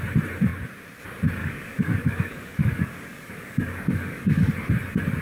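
Soundtrack of a coating promo video played over a video call: muffled low thumps in an uneven beat, about fifteen in all, over a faint steady hiss.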